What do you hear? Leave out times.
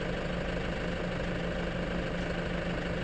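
Snow-plough vehicle's engine idling steadily, heard from inside its cab.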